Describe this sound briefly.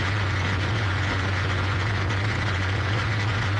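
John Deere 3940 pull-type forage harvester, driven from a John Deere 4620 tractor, running under load as it picks up and chops a windrow of hay: a steady low drone under a constant whirring, rattling rush from the pickup and cutterhead.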